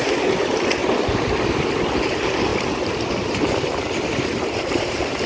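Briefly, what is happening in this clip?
Steady wash of sea surf.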